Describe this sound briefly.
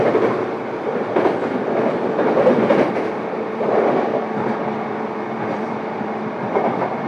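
Running noise inside a JR East E233-7000 series electric train, recorded in motor car MoHa E233-7233: a steady hum under the rumble of the wheels, with groups of clicks from the wheels crossing rail joints.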